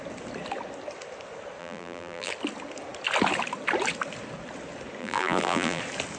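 A hooked rainbow trout splashing and thrashing at the surface of a shallow creek as it is drawn in, with a few splashes about halfway through and a louder burst near the end, over the steady trickle of the stream.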